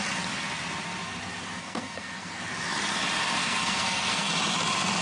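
Food processor motor running steadily, blending cooked chickpeas and lentils with tahini into a dip. A single sharp click about one and a half seconds in.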